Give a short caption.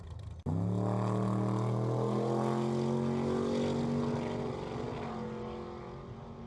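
Drag-race car engines, loud throughout.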